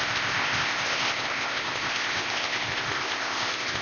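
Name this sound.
model train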